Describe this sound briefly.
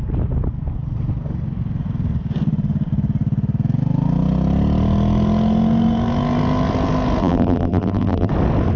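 GY6 150cc single-cylinder four-stroke scooter engine pulling under way, its exhaust made louder with washers. After a rough rumble.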